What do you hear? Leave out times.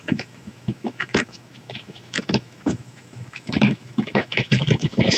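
A kitten moving right up against the microphone: irregular soft taps, patters and rustles.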